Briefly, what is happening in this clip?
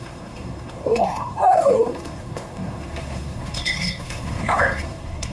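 Congo African grey parrot calling at scattered moments.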